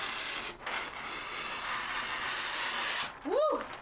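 Scissors gliding through wrapping paper in one long, steady cut, with a brief break about three-quarters of a second in, stopping a little after three seconds. Then a short voice sound from a person that rises and falls in pitch.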